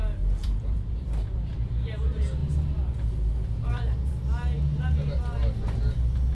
Sandown, Isle of Wight, UK - Bus noises
Number 3 bus to Ryde rattling along bumpy roads, conversations, some engine noise
29 November 2013